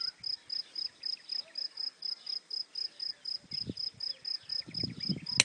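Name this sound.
cricket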